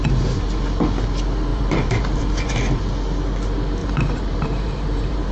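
A handful of soft, separate plastic clicks and taps as trading cards in rigid plastic holders are set onto clear acrylic display stands, two close together about two seconds in. A faint steady low hum runs underneath.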